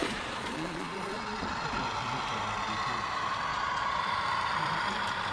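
Model electric trains running on a layout: a steady whirring hiss of their motors and wheels on the track.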